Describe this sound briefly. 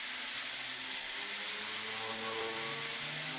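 Angle grinder fitted with a sanding disc, running steadily while a steel sickle blade is held against the spinning disc to sharpen its edge.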